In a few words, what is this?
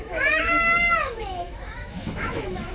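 animal call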